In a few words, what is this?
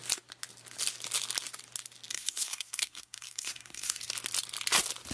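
foil wrapper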